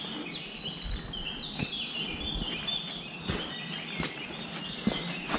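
Songbirds singing in woodland, a busy, overlapping run of short high phrases, over a low background hiss. A few soft thuds are scattered through it.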